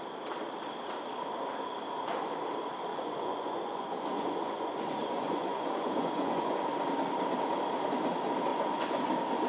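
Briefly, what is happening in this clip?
Distant vehicle noise: a steady rumble with a whine, slowly growing louder.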